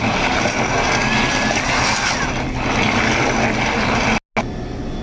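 Hand-held immersion blender running in a saucepan, its motor giving a steady whine as the blade churns thick salmon liver pâté smooth. The sound cuts off suddenly about four and a half seconds in.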